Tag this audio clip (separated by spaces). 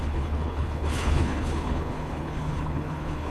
Cargo Lift Ambience Elevator